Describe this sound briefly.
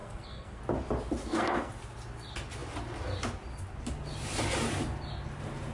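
A paintbrush knocking and scraping in small cups of milk paint.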